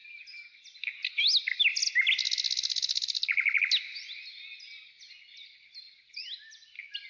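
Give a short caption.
Songbirds singing.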